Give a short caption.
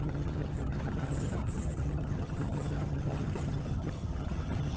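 Steam-hauled heritage passenger train heard from an open carriage window: a continuous loud rumble of the carriages' wheels on the rails.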